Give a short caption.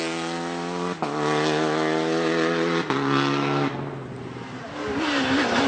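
Rally cars at full throttle on a tarmac stage, one car after another: the engines rev up, drop in pitch at each gear change and climb again, with the sound switching from one car's pass to the next a few times.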